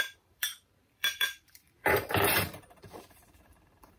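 A metal spoon clinks several times against a small glass bowl, tapping off lemon zest into the sugar, with short ringing clinks in the first second and a half. About two seconds in comes a longer, rougher scrape as the spoon works through the sugar.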